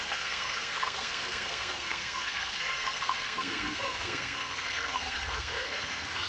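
Pork leg deep-frying in hot oil in a pot: a steady sizzle with small crackles, during the second fry that crisps the skin.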